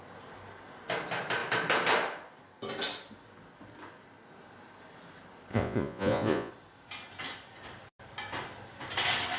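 Kitchen utensils and dishes clattering and knocking on the counter and stove in several bursts of quick, sharp strikes.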